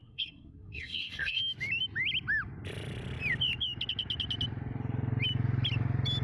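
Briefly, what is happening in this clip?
Oriental magpie-robin of the white-breasted form singing hard: a fast, nearly unbroken run of short whistled, gliding notes mixed with harsher chattering calls.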